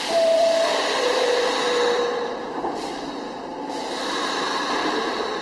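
R46 subway train at the platform: a sudden burst of hissing air, then a two-note door chime, high then low. A second hiss follows, and the train's running noise builds as it begins to pull out.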